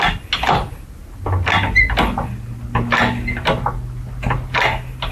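Light, sharp clicks and pops at uneven intervals, about ten in all, as a welded steel test plate bends under a hydraulic shop press and the mill scale cracks and pops off its surface. A faint steady low hum sets in about a second in.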